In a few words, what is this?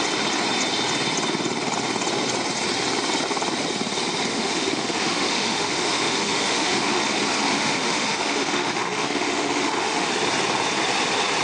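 helicopter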